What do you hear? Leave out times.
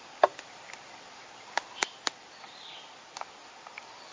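Steady high-pitched insect drone in swamp surroundings.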